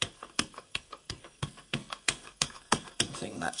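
Ink pad in its plastic case tapped again and again onto a rubber stamp on a clear block, inking the stamp up: a steady run of light taps, about three a second.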